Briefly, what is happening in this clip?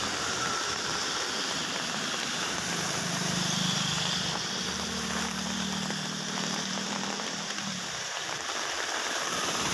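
Steady rain hissing down on a road, mixed with the swish of tyres on wet tarmac as vehicles pass.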